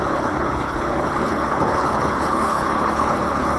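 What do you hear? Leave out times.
Daelim Witty 100 scooter's small engine running steadily while being ridden.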